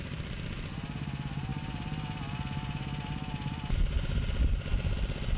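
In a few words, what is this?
power trowel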